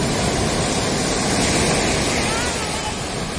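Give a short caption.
Sea surf breaking and washing up the sand.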